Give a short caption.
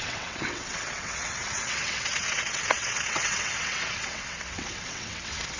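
Sausages sizzling in a wire grill basket over charcoal embers, a steady low hiss with a few sharp pops.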